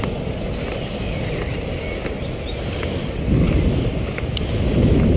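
Low, steady rumble of inline skate wheels rolling on an asphalt path, mixed with wind on the microphone; it grows louder about three and a half seconds in and again near the end.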